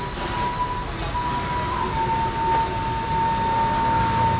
Yilan Station, Yilan City - In the square
In the square, in front of the station, Very hot weather, Traffic Sound